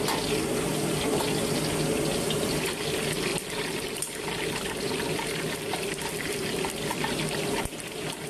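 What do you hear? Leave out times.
Steady rushing roar of a gas wok burner heating a wok of cooking oil, with a few light clinks of a metal ladle against the wok.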